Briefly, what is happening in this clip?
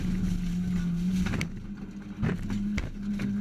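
Peugeot 206's 1.6-litre 16-valve four-cylinder rally engine running hard at high revs, heard inside the cabin.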